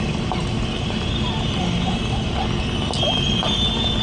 United States Minor Outlying Islands - Laysan albatross dancing ...
Sand Island ... Midway Atoll ... laysan albatross clappering bills more than anything else ... bird calls from black noddy ... Sony ECM 959 one point stereo mic to Sony Minidisk ... background noise ...
25 December